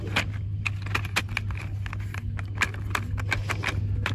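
Hard plastic halves of a toy bullet train being pressed and snapped together by hand: a run of irregular sharp clicks and knocks, the loudest about one and a half seconds in and near three seconds in.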